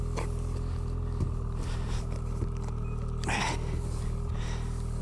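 Snowmobile engine running at a steady speed, with a brief rushing noise about three seconds in.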